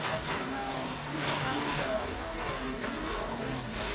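Indistinct talk from several people over a steady low rumble.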